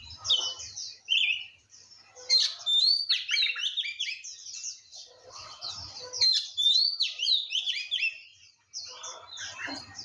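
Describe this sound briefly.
Several small songbirds chirping and calling together in fast, overlapping runs of high chirps, broken by bursts of quick downward-slurred whistled notes.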